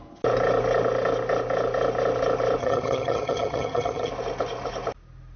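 One sharp strike on a metal punch marking a copper bar, then a drill press running as its bit cuts into the copper bar, a steady motor hum under a rough cutting chatter for about five seconds that cuts off suddenly.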